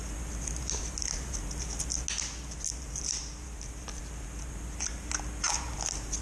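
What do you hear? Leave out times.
Thin protective plastic film crackling as it is peeled off a small offcut of lacquered melamine panel: scattered sharp crinkles and clicks.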